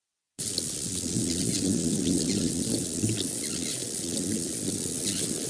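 A lioness lapping water, heard as faint wet clicks over a steady low rumble. The sound cuts out completely for about the first half-second.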